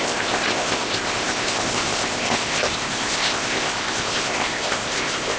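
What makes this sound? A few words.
rain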